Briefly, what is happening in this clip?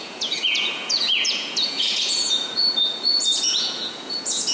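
Songbirds singing and chirping over a steady background hiss: repeated short high chirps and whistled phrases.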